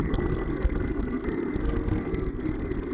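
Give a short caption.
Steady wind buffeting the microphone and the rumble of wheels rolling over sidewalk paving while riding along at speed, loud and unbroken.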